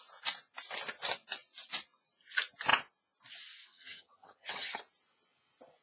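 Paper cards and notes rustling and crinkling as they are handled and sorted through: a quick run of short, sharp rustles that stops about four and a half seconds in.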